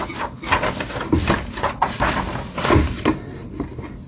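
Sheets of printed paper rustling and crinkling as a page of a paper packet is turned over and flattened, loudest about three seconds in, then quieter near the end.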